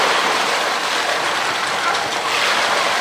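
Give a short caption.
Steady splashing and lapping of pool water, stirred by a polar bear swimming and pushing a blue plastic tank around in it.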